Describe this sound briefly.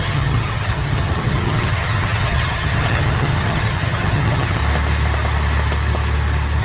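Water from a garden hose splashing and hissing onto a hot steel drum oven, boiling off as steam as the oven is cooled.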